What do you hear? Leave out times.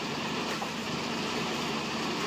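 A 3-6mm high-speed wire straightening and cutting machine running: a loud, steady mechanical whirr and hiss.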